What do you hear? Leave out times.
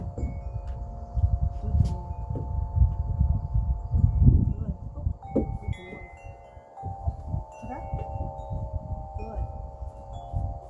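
Wind chimes ringing: several long, clear tones that start at irregular moments and overlap.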